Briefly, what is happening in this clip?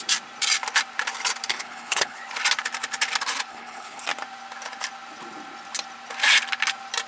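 Small plastic parts clicking, knocking and rattling as 3D-printed clock gears and frame pieces are handled and fitted together by hand.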